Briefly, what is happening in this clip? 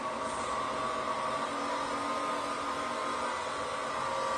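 Steady whirring hum of an electric motor running, a broad hiss with a few constant tones in it.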